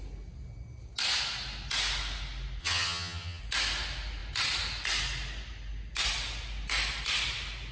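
Miniature circuit breakers in a house distribution board being snapped on one after another: about ten sharp clacks at uneven intervals, each with a brief fading hiss, over a faint hum.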